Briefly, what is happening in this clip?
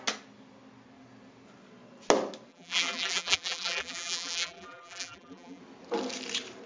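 Fresh green corn husks being pulled and torn off an ear of sweet corn: a dry, crackling rustle in two spells. A few sharp knocks against a wooden cutting board come before it.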